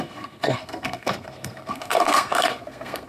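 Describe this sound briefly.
Plastic toy packaging being handled and pried at to free a Bakugan figure.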